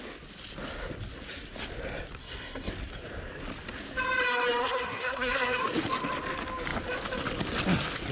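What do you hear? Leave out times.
Mountain bike riding noise on a dirt forest trail: tyres rolling over soil and roots, the bike rattling, and rumbling wind on the camera microphone, swelling and easing with the terrain.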